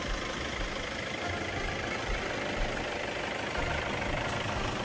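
A vehicle engine idling as a low steady rumble, with uneven low thumps over a street-noise background.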